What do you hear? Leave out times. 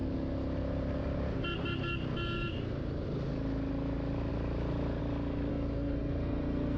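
Royal Enfield Classic 350's single-cylinder engine running under way at about 35,000 km, its pitch rising and falling with the throttle.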